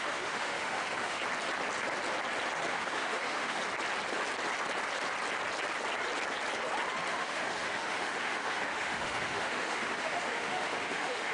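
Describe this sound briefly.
Applause from a large audience, steady and sustained, with a few voices mixed in.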